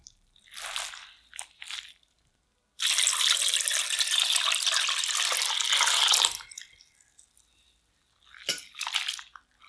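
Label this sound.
water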